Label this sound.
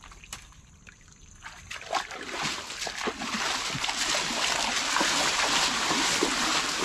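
water splashing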